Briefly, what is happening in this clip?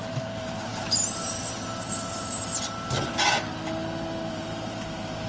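JCB backhoe loader's diesel engine running steadily under load while its rear bucket digs a trench, with scattered knocks from the bucket in the soil.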